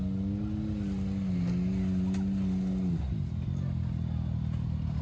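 Side-by-side UTV engine revving hard while stuck in a mud hole, trying to power out. The revs hold high, drop off about three seconds in, then climb again near the end.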